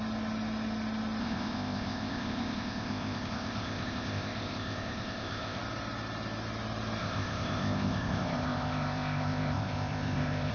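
Fendt tractor's diesel engine running at a steady speed under load, hauling a silage trailer over a pile of chopped maize. Near the end it cuts suddenly to a different machine's engine with a higher steady hum.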